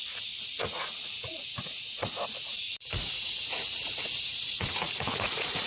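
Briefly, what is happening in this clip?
Steady high-pitched drone of an insect chorus.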